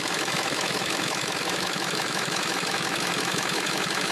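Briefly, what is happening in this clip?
Ford 7.3 Powerstroke V8 turbo diesel idling during a running compression test on cylinder eight. It runs rough with a misfire on number eight, which the mechanic puts down to internal wear from dust let in by a broken air filter box.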